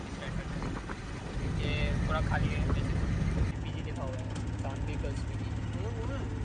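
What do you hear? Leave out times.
Engine and road noise inside the cabin of a Tata Magic shared van on the move, with faint voices in the background.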